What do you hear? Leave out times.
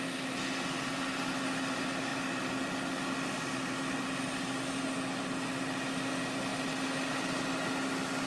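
Farm tractor engine running steadily with a droning hum that grows gradually louder.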